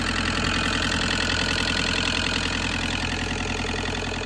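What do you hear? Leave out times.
Komatsu PC50UU-2E mini excavator's diesel engine idling steadily.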